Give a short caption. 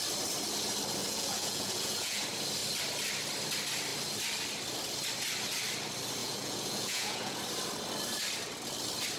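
Irregular metallic clanks and knocks from the steel scaffolding and chain rigging as a large centrifugal blower housing is hoisted into place, over a steady loud hiss and low hum.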